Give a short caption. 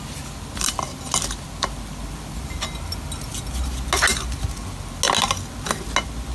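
Plastic salad servers tapping and clinking against a salad bowl in scattered light knocks, the last of them as the servers are laid on the bowl's rim.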